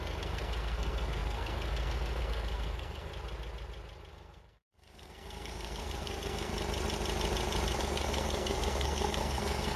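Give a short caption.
MGB's B-series four-cylinder engine idling steadily, fully warm, while its twin SU carburettors are being balanced.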